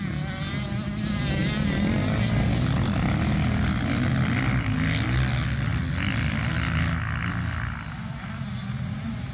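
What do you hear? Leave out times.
Small youth motocross bikes' engines running and revving on a dirt track, the pitch rising and falling as riders accelerate and ease off.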